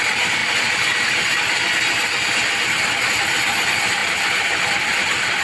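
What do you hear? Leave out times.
Vertical band sawmill running, its band blade cutting through trembesi (rain tree) hardwood: a steady machine whine over the hiss of the cut.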